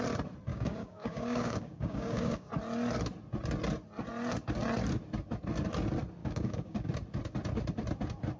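Nissan GT-R R35's twin-turbo V6 held on a two-step rev limiter, banging and crackling out of the exhaust as it shoots flames, surging about every second and a half and then crackling almost continuously in the second half. A high held tone comes in just at the end.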